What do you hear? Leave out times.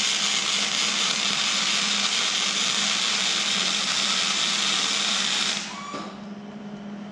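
Electric arc welding on a steel trailer bumper mount.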